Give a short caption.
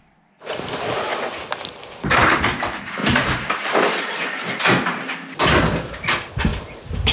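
A series of clicks, knocks and rustles, typical of a front door being unlocked and opened.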